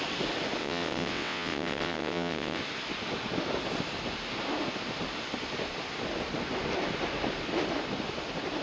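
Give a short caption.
Waves breaking in rough surf with strong wind buffeting the microphone.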